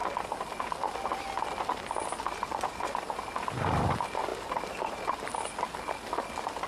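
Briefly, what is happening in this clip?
Horse hooves clip-clopping steadily and continuously.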